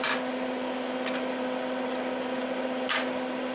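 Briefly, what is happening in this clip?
Steady hum of a small fume-extractor fan, a Hakko smoke absorber.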